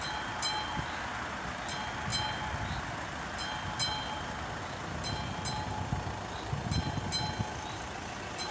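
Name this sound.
crossing bell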